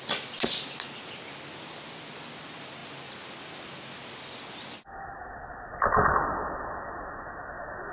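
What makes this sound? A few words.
arrow impact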